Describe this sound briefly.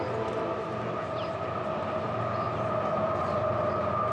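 A horn sounding.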